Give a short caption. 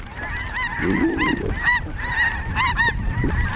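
A flock of snow geese calling overhead: many overlapping high, yelping honks that grow denser and more continuous as the birds come in.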